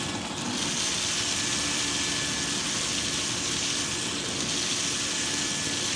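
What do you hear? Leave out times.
Vacuum cleaner running steadily, its hose sucking dry cereal and marshmallow pieces out of a bucket: a constant motor hum under a loud rush of air, which dips briefly several times.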